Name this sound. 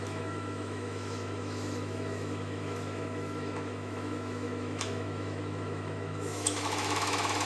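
overlock machine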